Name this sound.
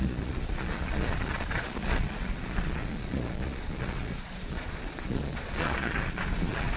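wind noise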